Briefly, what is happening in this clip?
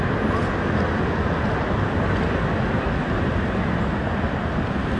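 Steady city street noise of traffic passing.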